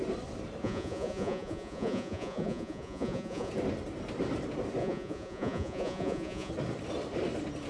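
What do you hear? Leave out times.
Running noise of a JR Kyushu 817 series electric train heard from inside the passenger car: a steady rumble of the wheels on the rails as the train travels at speed.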